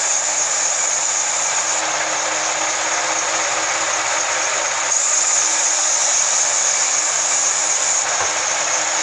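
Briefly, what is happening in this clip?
Band sawmill running steadily with its blade cutting through a coconut log: a loud, continuous whine and hiss. A few faint knocks from sawn boards being handled can be heard.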